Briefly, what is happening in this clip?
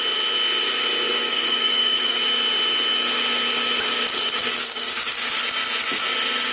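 Electric hand mixer switching on and running steadily at medium speed, a steady motor whine, its twin whisk beaters whipping egg whites into a thick foam.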